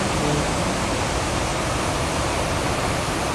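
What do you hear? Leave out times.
River water rushing steadily over rock shoals and small rapids.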